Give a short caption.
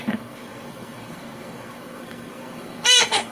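Domestic cat meowing.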